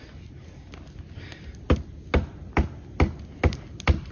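Steady, evenly spaced knocking blows on wood, a little over two a second, starting about one and a half seconds in.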